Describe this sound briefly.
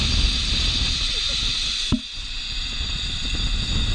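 Zipline trolley pulleys running along the steel cable with a steady high whine, over gusty wind buffeting the camera's microphone.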